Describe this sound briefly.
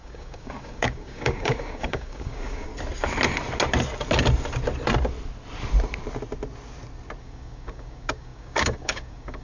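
Scattered clicks, knocks and rattles of hard plastic console trim and a screwdriver as the center console bezel and tray are fitted and screwed back in.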